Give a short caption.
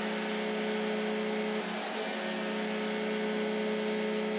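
Binghamton Senators arena goal horn sounding two long, steady blasts.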